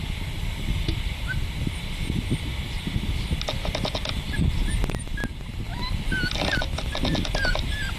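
Schnauzer puppy whimpering in short, high squeaks, most of them in the second half. Short runs of rapid clicking come twice.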